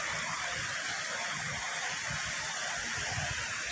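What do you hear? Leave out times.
Steady hiss of rain falling, with irregular low thumps.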